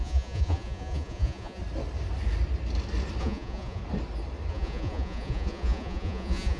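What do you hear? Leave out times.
Indian Railways electric locomotives passing at close range on the adjacent track: a heavy low rumble with scattered clanks of wheels over rail joints.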